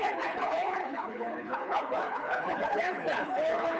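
Several voices talking at once: overlapping group chatter, with no one voice standing clear.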